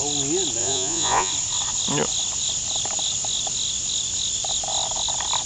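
Steady chorus of field insects: a continuous high-pitched buzz with a second trill pulsing about five times a second. Faint distant voices can be heard in the first second or so.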